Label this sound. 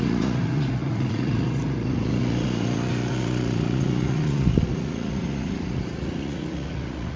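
engine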